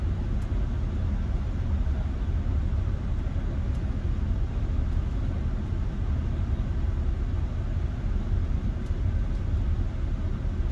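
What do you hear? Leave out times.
Steady low rumble of a city bus's engine and tyres, heard from inside the moving bus.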